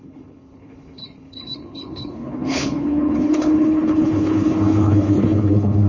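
Induction cooktop being switched on: several short beeps from its control panel, then a brief click, then its cooling fan spins up into a steady whirr with a low electrical hum as it starts heating the pan.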